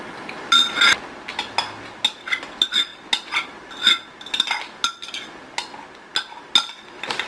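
Metal spoon clinking and scraping against a glass mug while scraping out the last of its contents. A loud cluster of ringing clinks comes about half a second in, then irregular clinks every few tenths of a second, fading out about a second before the end.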